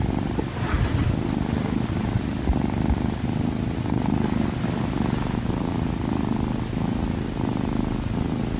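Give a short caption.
Three-month-old ragdoll kitten purring steadily as it is stroked, a faint, fast-pulsing hum.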